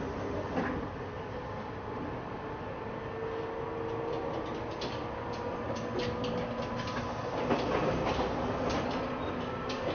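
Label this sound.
electric train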